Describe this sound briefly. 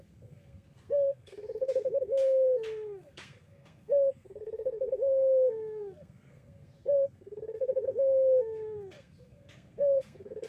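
Puter Irak dove, a domestic ringneck dove, cooing over and over.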